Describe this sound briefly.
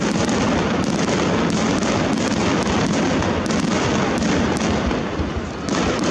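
Japanese starmine fireworks barrage: aerial shells launching and bursting in rapid succession, a dense, unbroken mix of bangs and crackling.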